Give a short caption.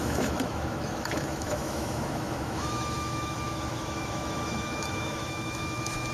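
Jeep Wrangler TJ running with a steady low rumble and many scattered clicks and knocks.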